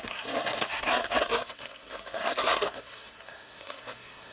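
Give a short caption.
Mule deer buck feeding on bushes, with irregular rustling and scraping of branches and a few sharp clicks, in uneven bursts.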